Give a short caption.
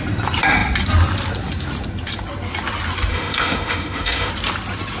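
Hands mixing raw mutton pieces with ginger-garlic paste and salt in a stainless-steel bowl, marinating the meat: faint stirring and rubbing, with a few light clicks.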